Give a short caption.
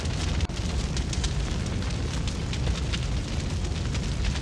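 Large fire burning in a rock tunnel, a steady deep rumble with fine crackling on top.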